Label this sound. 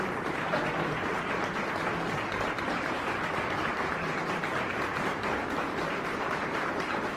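audience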